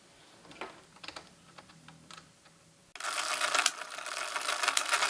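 Addi Express circular knitting machine being hand-cranked, starting a little past halfway: a loud, fast, dense clatter as the needles run round knitting a row. Before it, a few light clicks and taps.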